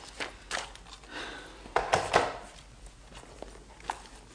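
Light handling sounds: a string of irregular soft clicks and knocks over faint room noise, loudest about one and a half seconds in, ending abruptly.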